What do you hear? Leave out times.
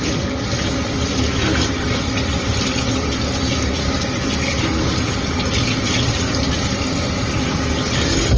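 Kitchen faucet running onto a wet cotton cloth in a stainless steel sink: a steady splashing rush as the cloth is given its final rinse.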